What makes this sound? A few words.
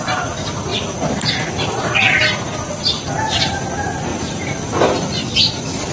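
bird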